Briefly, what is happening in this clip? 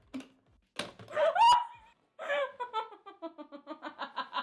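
Sparse single clicks of a Pie Face game's knob being turned.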